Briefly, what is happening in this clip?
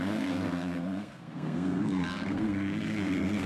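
Motocross bike engines revving hard, the pitch rising and falling with the throttle and gear changes.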